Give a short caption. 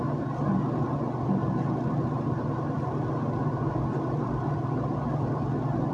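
A steady low hum with a faint noise haze above it, unchanging throughout.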